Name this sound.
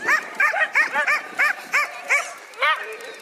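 dog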